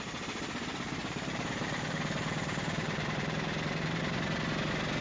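Bumsted and Chandler high-speed steam engine driving a dynamo, speeding up from about 300 to about 700 RPM as its steam valve is opened wide. Its fast, even beat quickens and grows steadily louder.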